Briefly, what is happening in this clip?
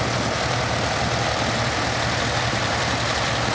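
International Harvester tractor engine idling steadily.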